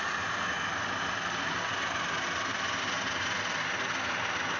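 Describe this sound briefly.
CASA C-295 twin-turboprop transport taxiing past, its engines and propellers running with a loud, steady turbine whine and propeller drone.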